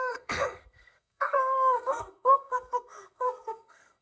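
A person's voice crying out: a long held wail that breaks off just after the start and a short breathy grunt, then a run of short wailing cries on much the same pitch.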